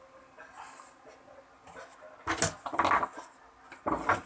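Handling of tools and a multimeter test probe: three short knocks and clatters in the second half, over a faint steady hum.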